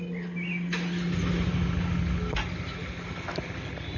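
Rusty steel frame bars knocking together as they are fitted at the corners, with one sharp metallic knock about halfway through and a few lighter clicks, over a low rumble that builds from about a second in.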